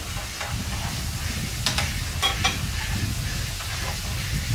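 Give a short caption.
Bee larvae sizzling in a frying pan on a portable gas stove, under a steady low rumble.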